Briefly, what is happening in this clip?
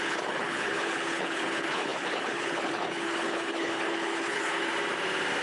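Motorboat water taxi's engine running steadily under way, a constant drone over a rush of water and wind noise.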